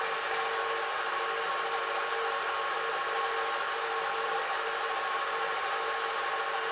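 Cine film projector running: a steady mechanical whirr with a constant hum and a fine, rapid flutter on top.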